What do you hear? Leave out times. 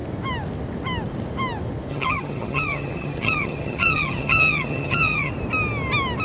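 A flock of birds calling.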